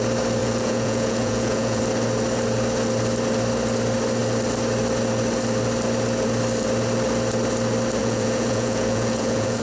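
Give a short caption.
Stick (shielded metal arc) welding on a pipeline joint: the arc crackles and hisses steadily with an engine-driven welding machine humming underneath.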